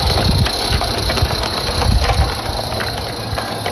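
Wheels of a small-scale garden-railway train clicking over the rail joints as the last wagons roll past and draw away. The clicks come irregularly, a few a second, and fade with the overall sound.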